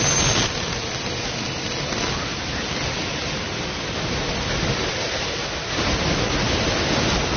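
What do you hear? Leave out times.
Small gas turbine from an aircraft generator running, a loud jet rush with a high whine.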